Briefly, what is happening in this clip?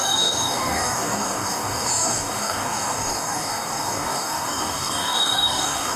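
Outdoor ambience: birds giving high, thin whistled calls, some sliding up or down, over a steady, pulsing high-pitched trill and a constant background hum.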